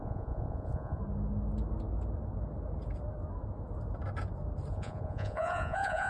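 A rooster crowing near the end: a short choppy start, then one long call held at a steady pitch, over a low rumble.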